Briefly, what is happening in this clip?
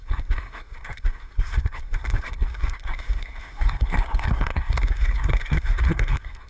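Running footsteps on a dirt trail, heard through a camera worn on the runner's head.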